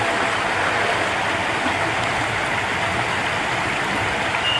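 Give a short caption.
Shallow stream rippling over rocks, a steady rush of water.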